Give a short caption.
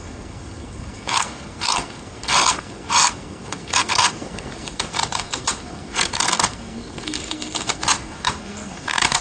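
A steel hook knife slicing shavings from the base of a freshly turned wooden bowl.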